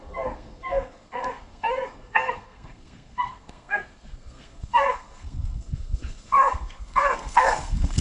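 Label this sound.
dog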